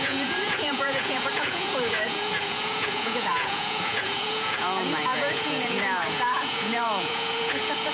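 Dash high-speed blender running at full power, grinding peanuts alone into peanut butter, strong enough to draw out the nuts' own oil. It is a steady, loud whir with a wavering pitch, and its motor note settles into one steady tone from about halfway through.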